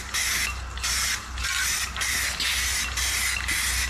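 Aerosol can of anti-silicone degreaser with a trigger handle, sprayed in short repeated hissing bursts, about two a second, onto an engine oil pan to strip oily handprints before painting.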